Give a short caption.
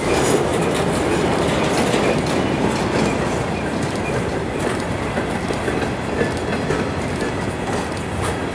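Freight cars rolling past at speed.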